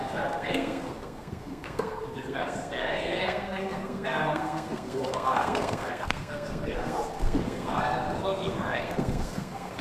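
Indistinct voices talking over a horse walking on the soft dirt footing of an indoor arena, its hooves thudding now and then.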